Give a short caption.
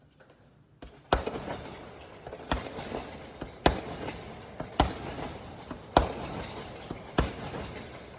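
Gloved punches landing on a chain-hung heavy punching bag, with the chains clinking.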